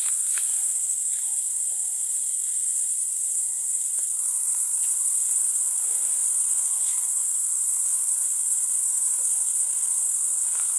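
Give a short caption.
Insects droning in a steady, unbroken high-pitched chorus.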